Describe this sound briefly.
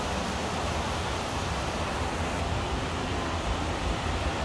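Large drum fans running in a cattle barn, a steady rushing noise of blown air.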